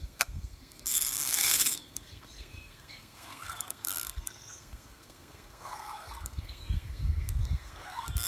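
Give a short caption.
Spinning reel being worked by hand, a mechanical ratcheting clicking, with a few short hissing bursts and low thumps of handling noise on the microphone.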